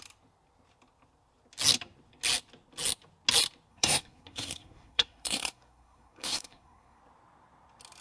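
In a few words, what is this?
ratchet wrench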